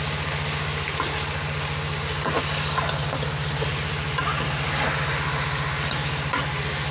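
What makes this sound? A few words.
frying food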